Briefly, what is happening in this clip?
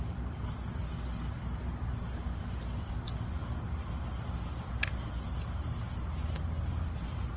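Night insects trilling steadily, with a low hum beneath.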